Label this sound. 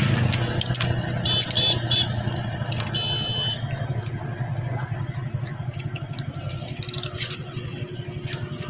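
vehicle engine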